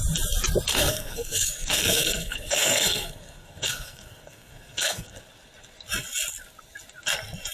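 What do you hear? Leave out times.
Underwater sound through an action camera's waterproof housing in pebbly shallows.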